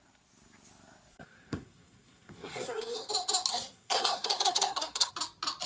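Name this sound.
baby laughter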